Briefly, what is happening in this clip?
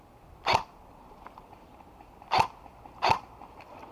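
Compact M4-pattern airsoft PDW fired one shot at a time.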